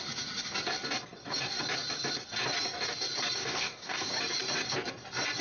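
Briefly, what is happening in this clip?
Hand steel wire brush scrubbing a fresh stick weld on thin steel exhaust pipe, bristles scraping over the metal in quick back-and-forth strokes with a few brief pauses. The weld is being cleaned of slag and spatter after welding.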